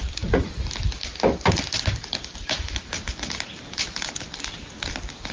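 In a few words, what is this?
knife chopping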